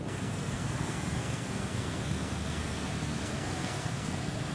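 Steady, mostly low-pitched noise of road traffic circling close by, with a brighter hiss that joins just after the start.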